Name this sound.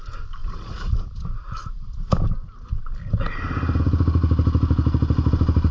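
ATV engine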